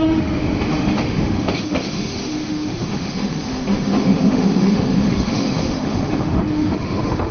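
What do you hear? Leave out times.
Renfe series 442 metre-gauge electric train running, with a steady rumble, wheels clacking on the track and a constant hum.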